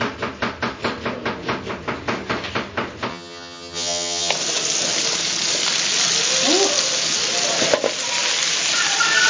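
A kitchen knife chopping quickly on a cutting board, about five strokes a second, until about three and a half seconds in; then sliced onions and carrots sizzling in a hot frying pan, a steady loud hiss with a few short squeaks.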